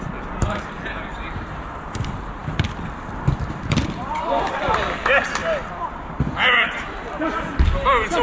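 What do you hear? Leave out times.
Small-sided football being played on artificial turf: scattered sharp thuds of the ball being kicked and players' shouts.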